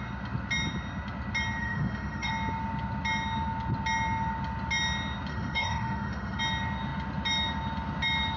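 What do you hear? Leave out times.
Approaching Union Pacific freight train led by diesel locomotives, a low steady rumble.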